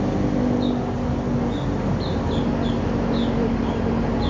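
Engine running steadily under a constant rushing noise, with a string of short, falling high chirps from a small bird over it.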